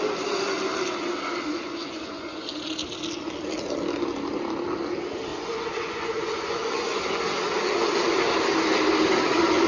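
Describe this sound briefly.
Late model stock cars' V8 engines running at speed around the oval.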